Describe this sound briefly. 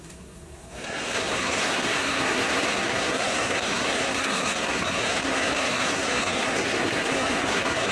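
Metal lathe running and turning a small metal part, a steady machine hum with cutting noise.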